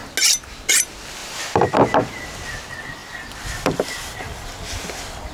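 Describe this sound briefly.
A steel kitchen knife being honed.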